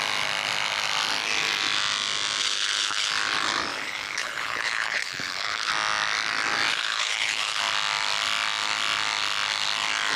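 Cordless electric beard trimmer buzzing steadily as it cuts through beard hair along the jaw and cheek. About three and a half seconds in it goes quieter for a couple of seconds, with two sharp clicks, then the buzzing comes back as the trimmer goes back to the cheek.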